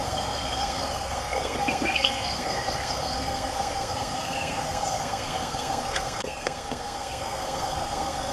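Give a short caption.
Forest ambience: many small birds give short chirps and down-slurred whistles over a steady drone.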